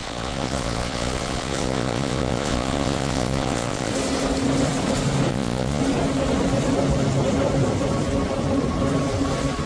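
Outboard motors of a center-console boat running at speed, a steady engine drone that grows a little louder over the first few seconds.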